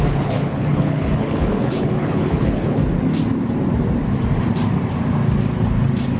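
Steady low engine rumble of road traffic, with faint high ticks about every second and a half.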